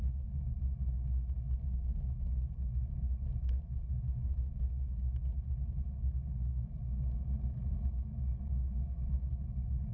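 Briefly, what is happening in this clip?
Steady low rumble of wind and road noise on a camera travelling low over an asphalt road.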